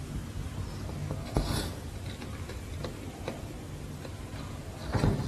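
Embroidery floss pulled through 14-count cross-stitch fabric by hand. There is a short scratchy rub just under one and a half seconds in, then a few faint ticks of the needle in the cloth, then a longer, louder rasp as the thread is drawn through near the end.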